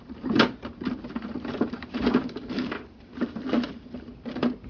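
Objects being moved around while someone rummages through a cluttered workshop, giving an irregular run of short knocks, clacks and rattles.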